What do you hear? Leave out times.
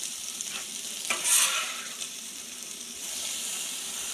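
Diced Angus beef sizzling on a Blackstone flat-top griddle.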